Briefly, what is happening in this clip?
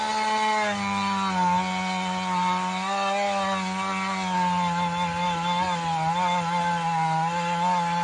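Husqvarna 450 X-Torq two-stroke chainsaw revving to full throttle and cutting through wood under load, its engine pitch sagging and recovering as the chain bites.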